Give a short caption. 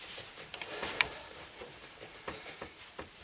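Rustling and handling noise from hands pressing and rubbing along a clothed back.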